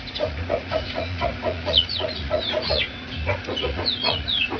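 Chickens clucking in quick, short calls, several a second, with high falling chirps over them now and then.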